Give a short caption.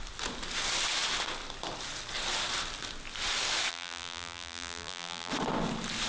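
Footsteps crunching and rustling through dry fallen leaves, a few slow steps with crackling in between.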